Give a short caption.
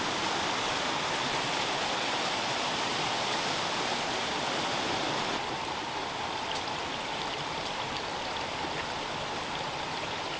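Rushing mountain creek: a steady, loud rush of whitewater.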